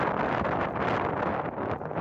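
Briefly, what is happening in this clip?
Wind buffeting the microphone during a snowstorm, a loud steady rushing.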